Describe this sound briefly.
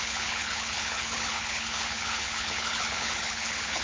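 Automatic push-pull cap assembly machine running: a steady, even mechanical noise with a constant low hum.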